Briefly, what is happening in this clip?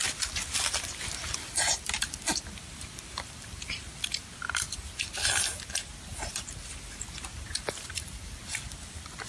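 Eating sounds: irregular small clicks and crunches as grilled fish and small snails are picked apart by hand and chewed, over a faint low rumble.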